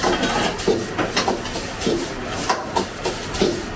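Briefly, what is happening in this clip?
Metal ladle clanking against a steel wok while fried rice is stir-fried over a gas burner, with a steady roar underneath.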